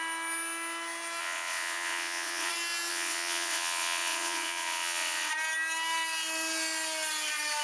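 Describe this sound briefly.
Electric motor of a homemade table-mounted grinding rig running at high speed with a steady whine, while small flat metal pieces are pressed against the grinding bit to smooth them.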